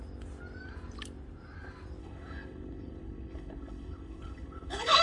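A goat gives one loud bleat about five seconds in, a single call that rises and then falls in pitch. Before it there are faint splashes of an otter rolling in a shallow basin of water over a low steady hum.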